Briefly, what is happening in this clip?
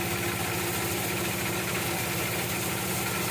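Band sawmill running steadily as its band blade cuts lengthwise through a log: a constant machine drone with steady hum tones that holds level throughout.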